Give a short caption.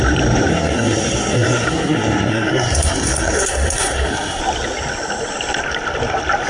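Scuba diving heard underwater through the camera: a steady hiss.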